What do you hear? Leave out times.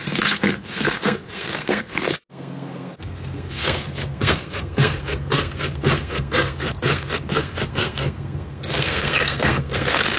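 Hands kneading, squeezing and pressing slime in a bowl: dense sticky clicks, crackles, pops and squelches as the slime stretches and traps air. The sound changes abruptly a few times between clips of different slimes.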